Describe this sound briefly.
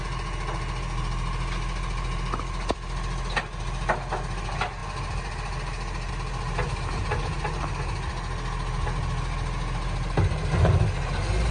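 Side-loader garbage truck's diesel engine running steadily while its automated arm tips a wheelie bin into the hopper and sets it back down.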